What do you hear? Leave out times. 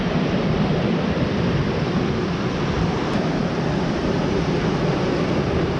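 Ocean surf breaking and washing up a sandy beach, a loud steady rush of waves, with wind buffeting the microphone in gusts.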